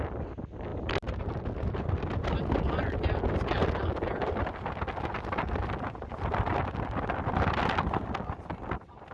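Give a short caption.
Strong gusty wind blowing across the microphone, a deep, rumbling rush that swells and eases.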